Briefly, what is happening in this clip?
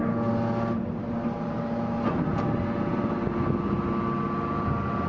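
Hydraulic power unit of a Y81F-3150 scrap metal baler running, a steady pump whine made of several tones that change a few times as the press cylinders work under load.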